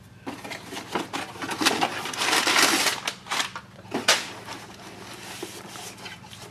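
A cardboard mailing box being torn open by hand: scraping, ripping and crinkling of cardboard and paper, loudest in the middle, with one sharper rip about four seconds in, then softer rustling.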